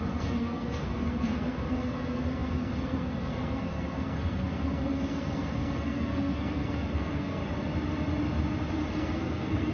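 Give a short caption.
Electric train pulling away, its motor whine rising slowly and steadily in pitch as it gathers speed, over a steady rumble of the wheels.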